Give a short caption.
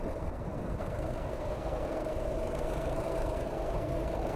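Go-kart's small petrol engine running while the kart is driven round the track, loud and close, its pitch rising and dipping a few times as the throttle changes.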